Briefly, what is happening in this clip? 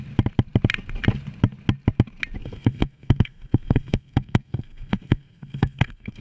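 Mountain bike ridden over a rough dirt trail, with a dense, irregular clatter of knocks and rattles from the bike and its mounts jolting over bumps.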